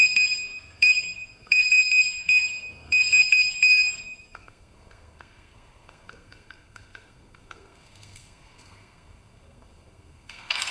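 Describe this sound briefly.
Access-control keypad's built-in buzzer beeping over and over in a high, piercing tone.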